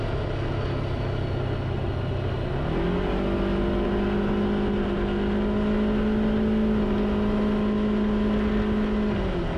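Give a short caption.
A vehicle engine running under changing throttle.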